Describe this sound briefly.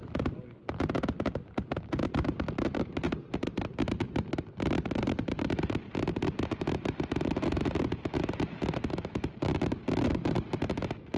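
Dense barrage of aerial fireworks being launched and bursting, with rapid overlapping bangs and hardly a pause.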